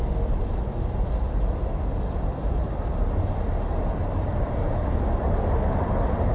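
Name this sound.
outdoor ambience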